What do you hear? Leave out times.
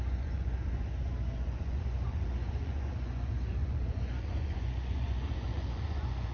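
City street noise: a steady rumble of road traffic with voices of passersby mixed in.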